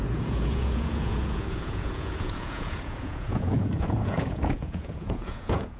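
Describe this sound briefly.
Garbage truck engine running, rising and falling a few times.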